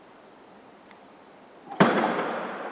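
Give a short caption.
Mercedes S-Class trunk lid opened from the key fob: a few faint clicks.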